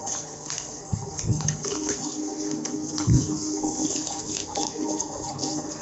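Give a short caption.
Notebook pages being turned by hand: faint paper rustling and crinkling.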